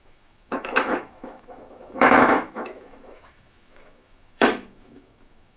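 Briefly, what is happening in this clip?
Wooden chess pieces knocked and set down on a wooden chessboard.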